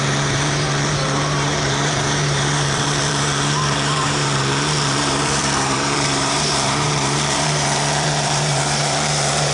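White field-class pulling tractor's engine running at full throttle under load as it drags the weight-transfer sled down the dirt track. It holds one steady, unchanging pitch at high power.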